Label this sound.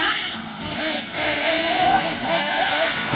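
RC car engine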